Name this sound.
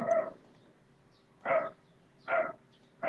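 animal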